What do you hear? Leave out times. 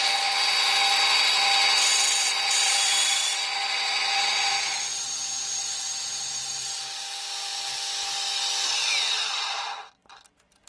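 A machine spindle runs a large hole cutter through a rusty steel plate.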